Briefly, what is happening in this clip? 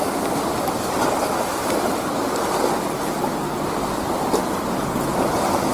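Steady wind and choppy sea water, with wind buffeting the microphone.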